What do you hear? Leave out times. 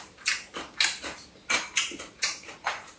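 Close-up eating sounds.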